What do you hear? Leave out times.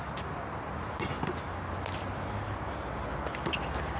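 A basketball bouncing on an outdoor court: a handful of sharp, unevenly spaced smacks.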